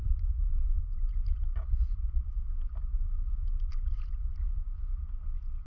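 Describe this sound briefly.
Stand-up paddleboard paddle working through calm sea water, with short scattered splashes of the blade over a steady low rumble.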